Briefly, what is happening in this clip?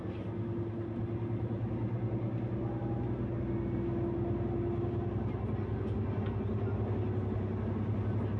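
Cabin drive noise of a Mercedes-Benz Citaro C2 K city bus with a ZF EcoLife automatic gearbox.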